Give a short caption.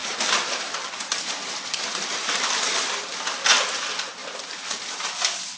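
Small hard twist pretzels poured from plastic bags into an aluminium foil pan: a dry, clicking rattle with the bags crinkling.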